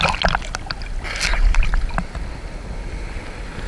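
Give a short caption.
Sea water sloshing and splashing right at the surface, with short splashes now and then.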